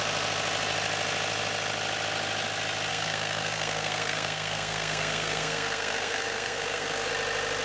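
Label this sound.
diesel engine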